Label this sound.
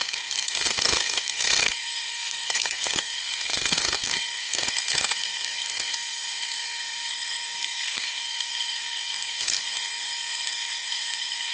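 furniture panels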